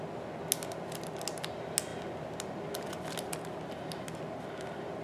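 A clear plastic packet being handled: scattered light crinkles and sharp little clicks as it is turned in the fingers, most frequent in the first three seconds and sparse after.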